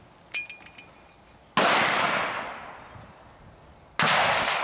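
Two loud rifle shots about two and a half seconds apart, each starting suddenly and fading away over a second or two in a long echoing tail. Before them, about half a second in, a few light metallic clicks from the Snider rifle's hinged breechblock being handled.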